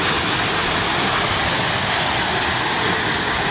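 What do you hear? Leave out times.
Waterfall pouring onto rocks: a steady, even rush of falling water.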